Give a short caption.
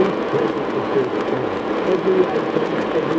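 Steady road and tyre noise of a car cruising at highway speed, heard from inside the car.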